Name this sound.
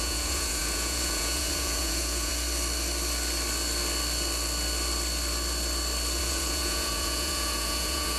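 belt grinder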